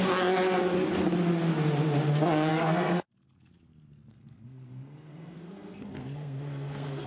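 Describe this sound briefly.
Rally car engine at full throttle.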